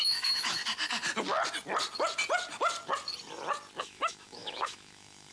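Excited dog barking and yapping: a quick string of short barks that stops about four and a half seconds in.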